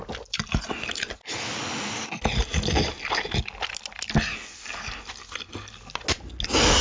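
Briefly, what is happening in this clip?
Close-miked eating of black-bean-sauce noodles (jjajangmyeon): wet chewing, lip smacks and clicks of the mouth.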